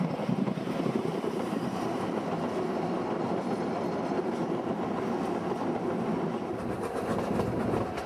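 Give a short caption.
Narrow-gauge Isle of Man Railway steam train running, heard from an open carriage window: a steady, rapid clatter of wheels and rushing air.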